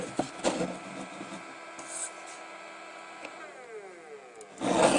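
Scratchy rubbing and handling noises over a steady electrical hum, with a louder rasping burst near the end.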